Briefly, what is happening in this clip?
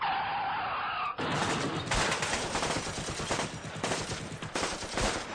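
Sustained automatic gunfire.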